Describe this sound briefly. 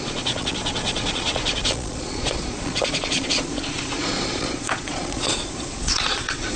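Mini detail ink blending tool rubbing ink onto a colouring-book page: faint, steady scratchy scrubbing on paper.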